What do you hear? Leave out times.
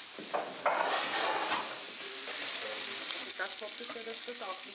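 Lamb cutlet sizzling as it fries in a pan.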